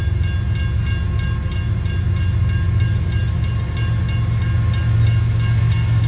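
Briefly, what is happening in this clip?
Approaching CSX freight locomotive sounding its air horn.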